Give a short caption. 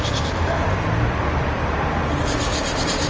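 Copper ingot being scrubbed and scraped with a wooden-handled tool in a pan of water: steady back-and-forth rubbing.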